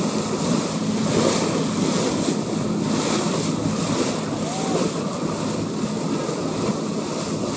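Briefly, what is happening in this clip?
Wind buffeting the microphone over the wash of water along a tour boat's hull, with a low steady engine hum underneath.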